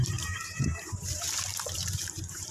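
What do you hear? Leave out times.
A lump of wet red dirt being squeezed and crumbled by hands into a basin of water.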